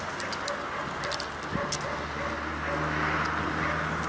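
A cat's claws scratching and clicking against tree bark as it climbs, the clicks coming in small clusters in the first two seconds. Behind them is a low steady hum and soft bird cooing.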